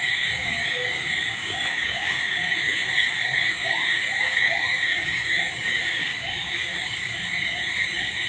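Steady high-pitched chorus of insects, with a run of short rising chirps, a few each second, through the middle.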